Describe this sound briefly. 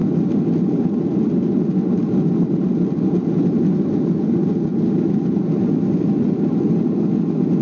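Steady, loud drone of a Boeing 737-400's CFM56-3 turbofans and rushing air, heard inside the cabin as the airliner climbs out after takeoff. The sound holds even throughout, with no change in pitch or level.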